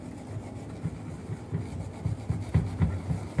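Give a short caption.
Wire brush scrubbing moulding sand off a freshly sand-cast brass piece in quick back-and-forth strokes that grow louder.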